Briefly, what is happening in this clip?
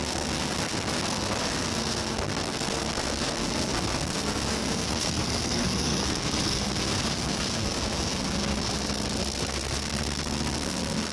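Motorcycle engine running steadily at highway speed, mixed with loud wind noise rushing over the microphone.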